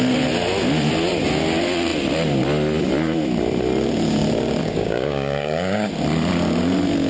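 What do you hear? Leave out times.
Dirt bike engine under way on a trail, revving up and dropping back again and again as the rider accelerates and backs off.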